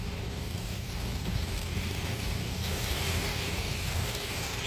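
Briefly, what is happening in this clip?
Steady car cabin noise while driving on a highway in heavy rain: a low engine hum under the hiss of tyres on the wet road and rain on the windshield.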